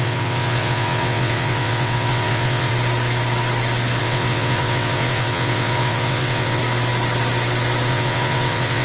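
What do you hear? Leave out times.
Milling machine running with an end mill cutting into an aluminum block: a steady, unbroken hum.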